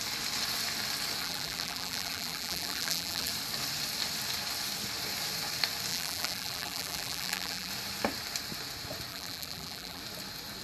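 Sliced onions sizzling in hot oil in a frying pan while being stirred with a silicone spatula: a steady hiss with a few faint clicks, easing slightly near the end.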